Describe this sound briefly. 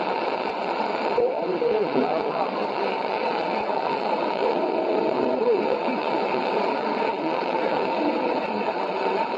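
Shortwave AM broadcast on 9475 kHz coming through a Sony ICF-2001D receiver's speaker.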